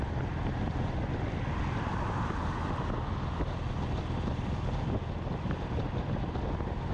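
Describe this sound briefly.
Royal Enfield Classic's single-cylinder engine and exhaust running steadily at highway cruising speed, recorded on the bike, with wind noise over the microphone.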